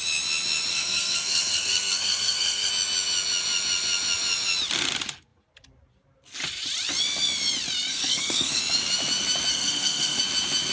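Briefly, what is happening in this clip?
CAT 1300 W corded electric drill running a 19 mm socket on an extension to wind a caravan's corner steady leg.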